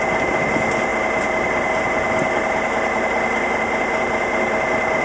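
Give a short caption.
Western Star dump truck's diesel engine idling steadily, with a constant high whine over it.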